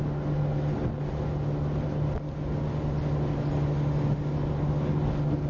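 Speedboat engine running steadily at speed, a constant low drone, with rushing water and wind noise over it.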